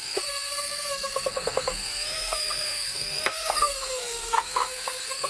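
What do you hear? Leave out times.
Handheld rotary tool running with a small wire brush against a rusty steel hammer head. Its whine wavers up and down in pitch as it is pressed on and eased off, with scattered scratchy ticks from the brush on the metal.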